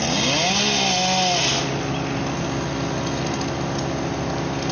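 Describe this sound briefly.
Chainsaw running up in a tree during limb removal, revved and cutting in several bursts.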